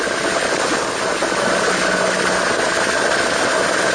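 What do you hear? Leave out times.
Yamaha V-Max 1200's V4 engine running steadily while the motorcycle cruises, mixed with an even rush of wind and road noise.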